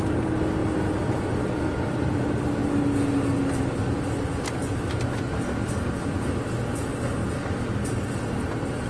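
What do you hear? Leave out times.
Truck engine and tyre noise heard from inside the cab while driving at highway speed.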